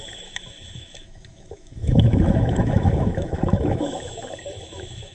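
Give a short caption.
Scuba diver breathing underwater through a regulator: a short hiss on each inhale.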